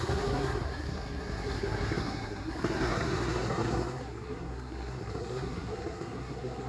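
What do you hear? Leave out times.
A diesel train passing close by.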